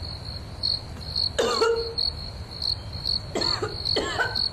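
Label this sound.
cricket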